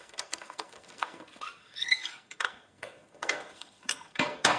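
Light metallic clicks and rattles of a socket and extension as a Suzuki GSX-R 1000's swingarm pivot bolt is unscrewed by hand and worked loose. A brief squeak comes about one and a half seconds in, and a louder scraping clatter near the end.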